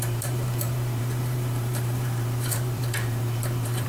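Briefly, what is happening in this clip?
Light metallic ticks and clicks of small adapter screws and a screwdriver as the screws are threaded into a 7.3L Powerstroke fuel injector.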